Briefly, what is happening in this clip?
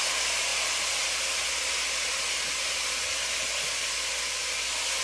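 Steady sizzle of a chuck roast searing in smoking-hot oil in a cast iron pot, just after the meat goes in.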